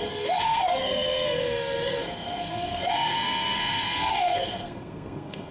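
Brushless hydraulic pump motor of a 1/14-scale Liebherr 945 RC excavator whining as the arm and bucket move. Twice the whine rises in pitch, holds and falls away, and the second run is higher.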